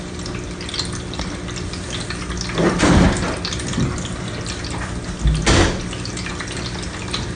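Plug-in pet water fountain running: a faint steady hum with water trickling and dripping. Two soft thumps come about two and a half and five and a half seconds in.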